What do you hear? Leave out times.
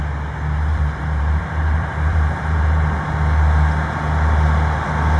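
FS D.145 diesel-electric locomotive hauling an empty car-carrier freight train, its engine a low pulsing drone that grows steadily louder as the train approaches.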